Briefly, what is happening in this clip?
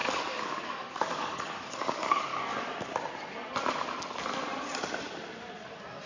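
Pickleball paddles striking a hard plastic ball, sharp pops at irregular intervals through rallies, ringing in a large indoor hall, over indistinct voices.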